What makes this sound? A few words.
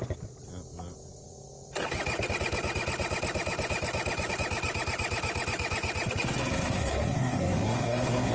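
scooter engine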